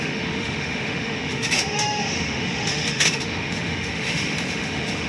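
Steady cabin noise inside an Airbus A350 taxiing onto the runway: a low, even rumble of engines at taxi power and air systems, with a thin steady hum. Two short sharp clicks sound about one and a half and two and a half seconds in.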